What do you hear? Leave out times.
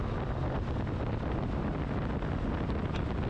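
1967 Pontiac GTO's 400 V8 running at a steady cruise, its exhaust heard from a camera mounted low on the car's side, mixed with heavy wind buffeting on the microphone.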